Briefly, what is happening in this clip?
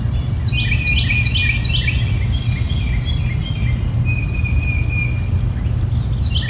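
Several songbirds singing together.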